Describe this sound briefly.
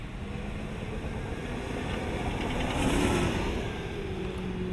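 2013 Range Rover driving over sand dunes, its engine running under load over a low rushing noise.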